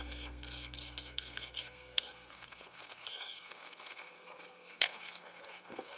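A 3D-printed plastic ruler scraping softened glue residue off a Prusa i3 MK3 print bed in quick repeated strokes, then softer rubbing with a paper towel. A single sharp tap comes about four and a half seconds in.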